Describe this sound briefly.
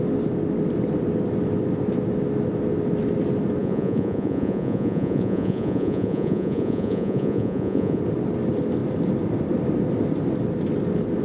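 Airliner cabin noise in flight: a steady rush of jet engines and airflow, with a low droning tone held throughout.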